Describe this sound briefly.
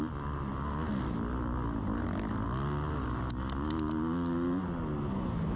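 Motocross bike engine running hard, its pitch rising and dropping back again and again as it accelerates and comes off the throttle.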